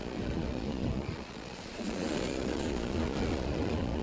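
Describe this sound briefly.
A double-stack container freight train rolling past close by.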